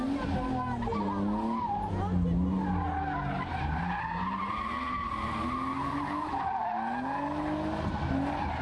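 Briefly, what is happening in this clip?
Drift cars sliding through the course: engines revving up and down again and again in quick bursts over a continuous, wavering tyre squeal.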